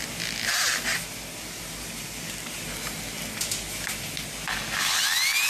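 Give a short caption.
Electric hand drill fitted with a freshly sharpened twist bit.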